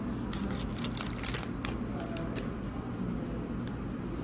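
Scattered light clicks and rustling, like small objects or paper being handled, with a cluster of crisp ticks about a second in, over a steady low hum.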